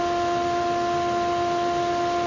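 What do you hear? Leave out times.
Rockwell/Delta 24-inch planer, Model 22-503, running with a steady hum.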